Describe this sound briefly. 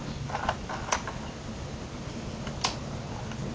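Lego vending machine worked by hand.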